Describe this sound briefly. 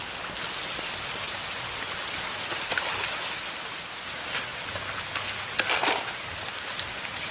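Shallow stream running over stones with a steady, rain-like rush.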